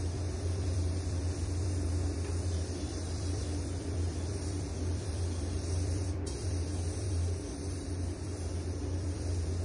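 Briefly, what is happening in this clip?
Paint spray gun hissing steadily as compressed air atomises paint onto a bumper, over a steady low hum.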